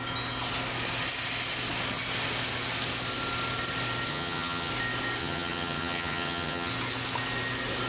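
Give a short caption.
Water hissing steadily from a garden hose spray nozzle as it sprays a small dog and splashes onto a wooden deck.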